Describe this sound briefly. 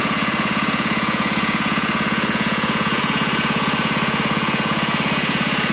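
Kohler gasoline engine of a Norwood LumberMate LM29 portable bandsaw mill running steadily as the mill saws a log.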